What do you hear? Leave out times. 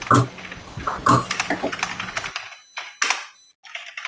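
Typing on a computer keyboard in short runs of keystrokes with pauses between them.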